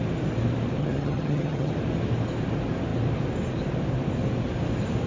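Tug boat's diesel engine running steadily under load while towing a ship, a low even drone with no change in pitch.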